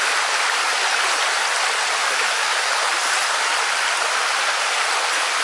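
Shallow stream flowing: a steady, even rush of running water.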